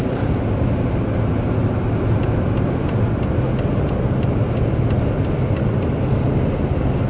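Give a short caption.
Steady low drone of a car driving at highway speed, heard from inside the cabin: tyre, wind and engine noise blended into one even rumble.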